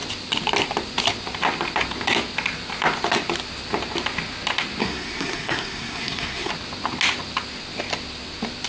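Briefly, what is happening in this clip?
Small plasticine cubes clicking and tapping irregularly as they are picked up off a wooden tabletop and dropped into clear plastic cases.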